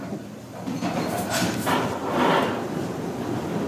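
Bowling-alley machinery rumbling and clattering after the first ball: the pinsetter cycling and the ball rolling back along the ball-return track, with a few knocks about one and a half seconds in.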